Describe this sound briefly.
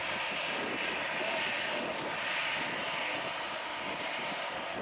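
Airbus A320-211's CFM56-5A turbofan engines running at taxi power as the airliner taxis past: a steady rushing jet noise with a high whine layered on top.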